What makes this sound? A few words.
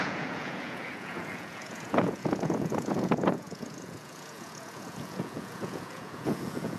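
naval gun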